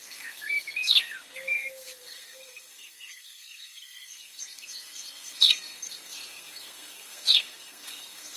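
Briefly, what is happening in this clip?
Birds calling: sharp high chirps and short twittering phrases over a steady hiss.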